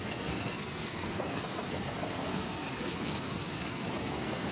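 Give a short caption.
Long rake of coal hopper wagons rolling past close by: a steady, very loud rumble and rattle of steel wheels on rail that keeps up without a break.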